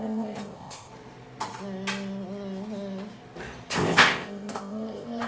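A voice holding long sung notes among light clicks and clinks, with a louder clattering burst about three and a half seconds in.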